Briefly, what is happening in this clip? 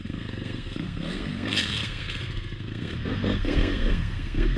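Honda CRF four-stroke dirt bike engine heard from on board, revving up and down repeatedly as the bike is ridden.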